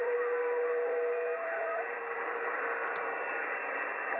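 Cobra 148 GTL CB radio receiving skip: a steady hiss of band static, with steady whistling tones from distant signals that come and go. One whistle drops out about one and a half seconds in, and a lower one starts about two seconds in.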